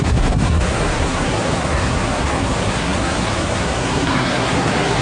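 Steady rain and storm wind, an even rushing hiss, with gusts buffeting the microphone as a low rumble in the first second.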